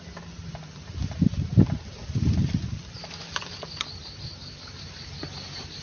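A metal spoon stirring cut fish in a stainless steel bowl, with dull low bumps and two sharp clinks of spoon on bowl in the middle.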